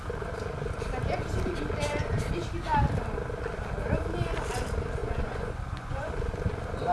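Uneven low rumble of wind on the microphone, with faint children's voices in the background and a voice rising clearly about six and a half seconds in.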